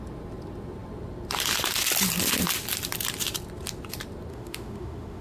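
Small plastic bag of square resin diamond-painting drills crinkling as it is handled and turned over in the hands, a dense crackle lasting about two seconds from about a second in, then a few faint clicks.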